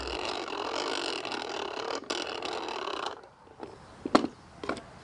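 A steady rushing noise that stops about three seconds in, followed by two sharp knocks as a hand handles a manual coffee grinder on a wooden table.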